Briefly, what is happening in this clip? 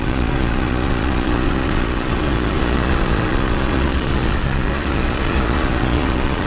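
KTM RC sport bike's single-cylinder engine holding a steady note at cruising speed, heard from the rider's seat, with wind rushing over the microphone.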